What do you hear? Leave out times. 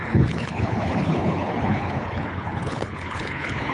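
Continuous noisy rush of street traffic mixed with wind on the phone's microphone, steady in level.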